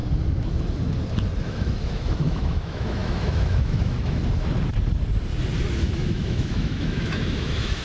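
Wind buffeting the microphone over the rush of rough sea around a small boat, a steady loud rumble. A brighter hiss joins about five seconds in.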